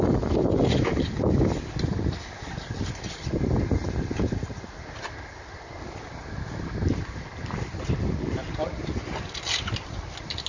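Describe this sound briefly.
Canvas awning rustling and handled, with irregular knocks and scrapes from the awning poles as the annexe is fitted.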